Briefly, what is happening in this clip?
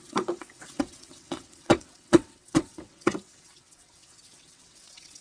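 Sharp clinks and knocks of utensils on cookware, some leaving a brief ring.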